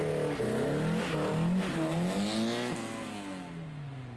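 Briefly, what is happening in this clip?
Race-prepared Opel saloon engines revving hard at a hill-climb start.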